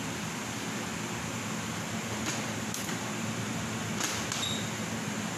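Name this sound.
fan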